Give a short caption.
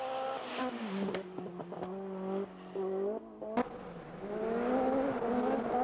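Peugeot 205 T16 Group B rally car's turbocharged inline-four at full throttle, revs climbing and dropping again and again through gear changes as it passes.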